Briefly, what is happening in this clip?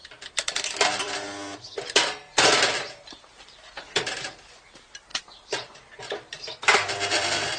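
Portable spot welder making a series of welds on steel pressings. There are several bursts of buzzing.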